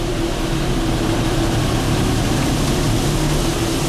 Hoofddorp, Nederland - Car Wash
The first half of a 6 minute carwash, that operates fully automatically.